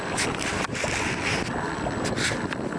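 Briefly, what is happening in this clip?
Steady rush of water along the hull of a pedal-powered recumbent boat underway, mixed with wind noise on the microphone. A few brief clicks sound now and then.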